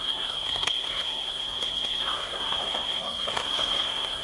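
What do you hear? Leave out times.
Crickets trilling in one steady, unbroken high note, with soft water splashing as a child swims in a pool.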